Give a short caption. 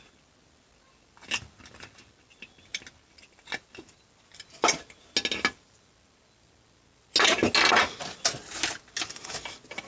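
A small mains transformer being handled and worked into a plastic charger case.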